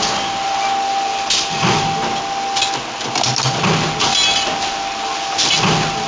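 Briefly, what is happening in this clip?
CNC electric tube bending machine and its loading robot at work.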